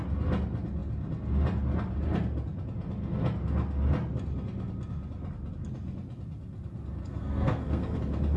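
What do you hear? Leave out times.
Subway train running on the rails: a steady low rumble with the clatter of wheels over rail joints.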